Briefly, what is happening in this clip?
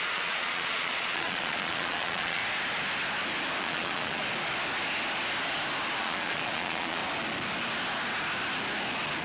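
Loud, steady rushing noise of a military fighter jet's engine flying over.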